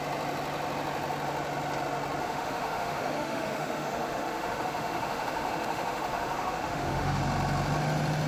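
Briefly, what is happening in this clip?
JCB backhoe loader's diesel engine running steadily.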